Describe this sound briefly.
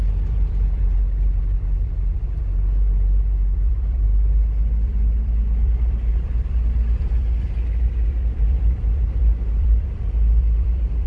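Hino truck's diesel engine running as the truck drives slowly, heard from inside the cab as a steady low drone.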